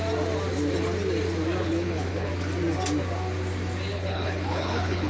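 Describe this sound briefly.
Players' voices calling and shouting across a football pitch, over a steady low hum.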